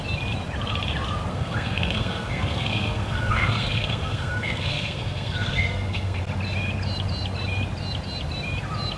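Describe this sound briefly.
Outdoor ambience of many birds chirping together: a dense, continuous high twittering with scattered lower calls, over a steady low background noise.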